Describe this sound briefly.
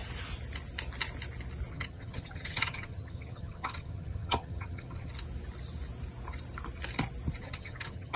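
A cat crunching dry kibble from a ceramic bowl.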